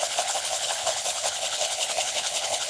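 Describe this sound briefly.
A small clear plastic pot with a lid, used as a homemade shaker, shaken fast and steadily: a loud, continuous rattle.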